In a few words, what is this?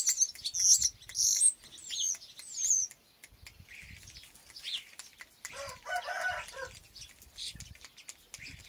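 chicken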